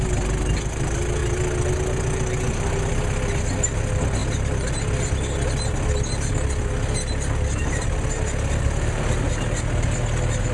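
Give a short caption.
Tractor engine running steadily as it drives along a very bumpy dirt track, heard from on board, with a steady low engine sound and a faint wavering tone above it.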